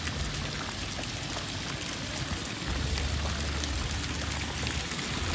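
Small fountain jets splashing steadily into a shallow decorative pool channel, water pouring and pattering on the surface. A low hum joins in about two and a half seconds in.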